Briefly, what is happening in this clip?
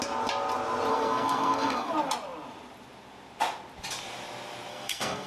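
Commercial stand mixer running steadily, its wire whisk beating cake batter in a steel bowl, a motor hum with a steady whine.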